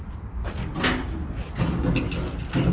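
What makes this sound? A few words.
car door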